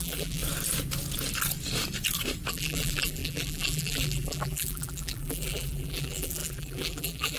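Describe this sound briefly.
Close-miked eating sounds: a person biting and chewing crunchy food.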